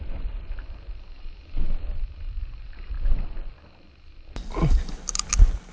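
Footsteps of a person walking over dry, stony tilled ground, with irregular low rumbling from the camera being carried; sharper crunches and rustles come in over the last second and a half.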